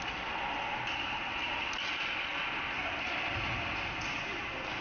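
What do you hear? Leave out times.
Ice hockey game in an arena: a steady wash of skates on the ice and crowd, with sharp clicks of sticks and puck.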